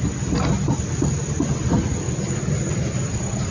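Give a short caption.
A truck starter motor is handled and set down on a wooden workbench.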